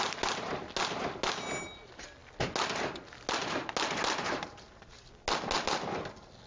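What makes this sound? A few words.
pistol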